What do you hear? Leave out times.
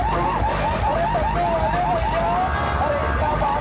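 DJ truck sound system blasting a siren-like warbling effect.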